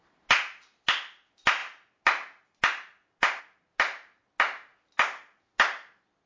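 Hands clapping slowly and evenly: ten sharp claps a little over half a second apart.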